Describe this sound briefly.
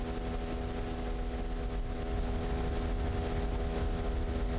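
Hidea 9.9 hp outboard motor running steadily under way, driving an inflatable boat.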